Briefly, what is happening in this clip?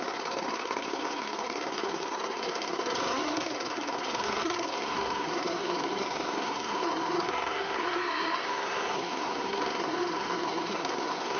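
Wheel Horse garden tractor engine being started: two short bursts of cranking that die away.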